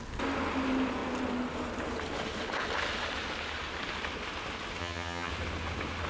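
Mountain bike tyres rolling and crunching over a dirt road, with wind rumbling on the handlebar camera's microphone. The rolling noise grows louder about half a second in.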